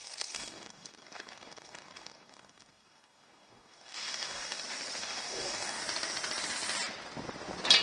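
Roller skate wheels rolling over rough paving: a dense, gritty rattle that grows loud about four seconds in and eases off about a second before the end, followed by one sharp clack.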